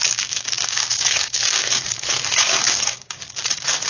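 Clear plastic wrapping crinkling and crackling as it is peeled and pulled off a small stack of trading cards, irregular and continuous with a brief pause near the end.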